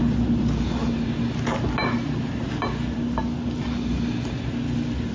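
Metal fork stirring shaggy soda bread dough in a glazed ceramic mixing bowl: soft scraping with about six sharp clinks of the fork against the bowl, the loudest a little after one and a half seconds in.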